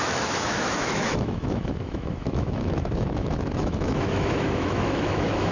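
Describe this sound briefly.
Wind rushing over the phone's microphone while riding pillion on a moving motorcycle, mixed with the rumble of the bike and road.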